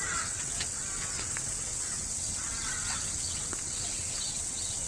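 Outdoor ambience: a few short bird calls over a steady high hiss and low rumble.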